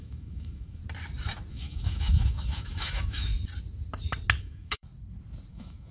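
Repeated rasping scrapes across a rough brick or stone, in quick back-and-forth strokes, stopping abruptly about five seconds in.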